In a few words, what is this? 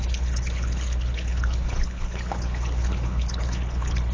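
trickling water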